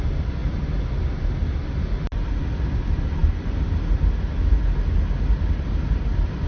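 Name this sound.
wind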